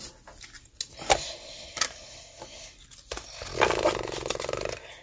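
Hands handling a stack of trading cards, with a few sharp clicks and taps. Near the end comes about a second of scratchy, crinkly ripping, a foil card-pack wrapper being torn open.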